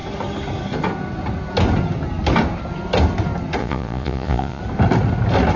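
Mack LR garbage truck idling while its Curotto Can arm lifts and tips a plastic wheeled trash cart, with a thin rising-and-falling whine under the engine. The cart bangs against the arm about five times before it is set back down.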